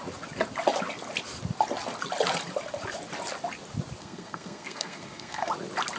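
A French bulldog wading through shallow water in an inflatable paddling pool: irregular splashing and sloshing around its legs as it walks.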